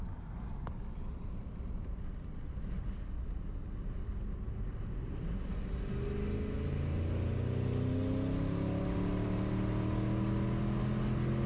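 Turbocharged Ford 5.4-litre Triton V8 in a 2003 F-150 accelerating hard on about 11 psi of boost, heard from inside the cab. Road and engine rumble at first, then the engine note climbs steadily in pitch toward about 5,000 rpm and falls sharply at the very end.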